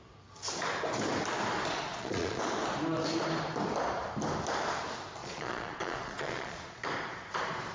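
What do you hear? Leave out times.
Table tennis ball clicking off the bats and the table in quick rallies.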